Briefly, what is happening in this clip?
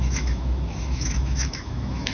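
Scissors snipping through the folded loops of yarn bundled for a pompom.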